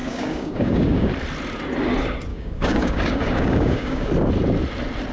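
Wind buffeting the microphone of a mountain bike riding fast down a dirt trail. The low rumble swells in gusts three or four times, with scattered clicks and rattles from the bike over the bumps.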